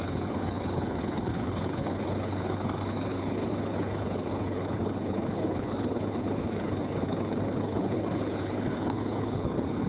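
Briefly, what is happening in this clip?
Stels 800D ATV engine running steadily while the quad is ridden, its pitch holding even, under a constant rushing noise.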